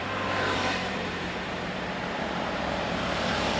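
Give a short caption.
Steady road traffic.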